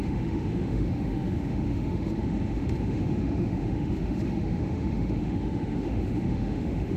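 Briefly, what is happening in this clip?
Jet airliner cabin noise on descent: a steady deep rumble of engines and airflow, with a whining engine tone that slowly falls in pitch.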